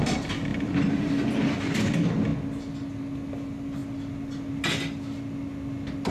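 Stationary Kintetsu commuter train as its sliding doors shut: a heavy thud at the start, then a sharp clunk about two seconds in and two lighter clunks later, over a steady low hum that sets in after the second clunk.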